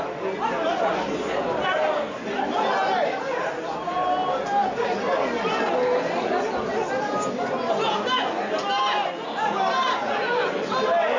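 Many overlapping voices chattering and calling out at once, with no single clear speaker.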